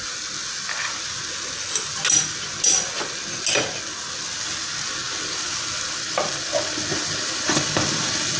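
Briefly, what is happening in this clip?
Pancakes sizzling as they fry in oil in a non-stick frying pan, with a steady hiss. Sharp metallic clinks and knocks come again and again as a metal spoon strikes and scrapes the pan while turning them.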